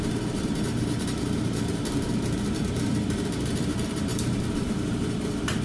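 Baldor bench buffer motor running steadily at 1800 RPM, spinning a cardboard silicon-carbide sharpening wheel, with a steady hum.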